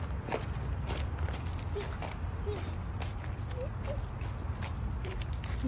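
Footsteps crunching on loose gravel, irregular steps about every half second to a second, over a steady low rumble.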